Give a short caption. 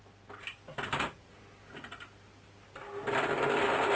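Lionel Burro crane's small electric motor and gearing whirring as the crane is worked.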